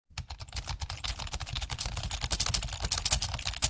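Fast typing on a low-profile computer keyboard: a quick, continuous run of key clicks that starts a moment in.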